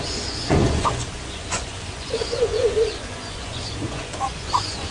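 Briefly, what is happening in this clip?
A broody Muscovy duck hen's soft calls, faint.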